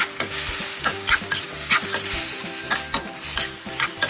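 Metal spatula scraping and clanking against a stainless steel wok in irregular strokes, a few a second, as kailan and crispy fried chicken are stir-fried over a steady sizzle.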